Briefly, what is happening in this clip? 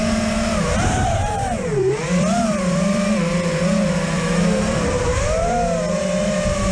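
Motors and propellers of a 5-inch FPV quadcopter (XING E-Pro 1800kv motors, HQ 5037 props, 6S) whining in flight, the pitch sweeping up and down continually with the throttle.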